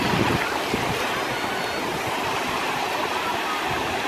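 Sea surf: small waves breaking and washing over the shallows in a steady rush.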